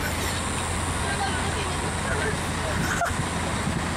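Steady road-traffic noise with faint voices of people talking in the background.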